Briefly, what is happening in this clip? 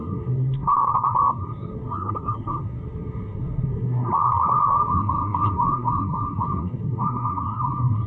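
Caged zebra dove (perkutut) singing: repeated phrases of rapid, staccato cooing notes.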